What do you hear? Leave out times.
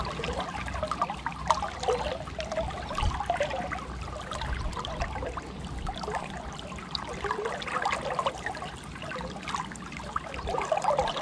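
River water lapping and trickling close by, with many small irregular gurgles around a wading angler.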